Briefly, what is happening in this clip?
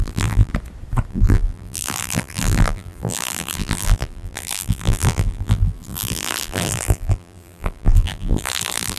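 Clay macaron being squeezed, crushed and torn apart by hand close to the microphone, giving a dense, crackling crunch in bursts.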